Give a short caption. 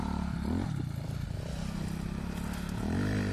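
ATV quad bike engine revving and easing off as it is ridden over dirt.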